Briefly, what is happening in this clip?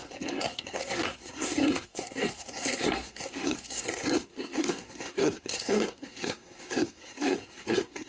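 Purple frozen 'ice flower' ice being bitten and chewed close up.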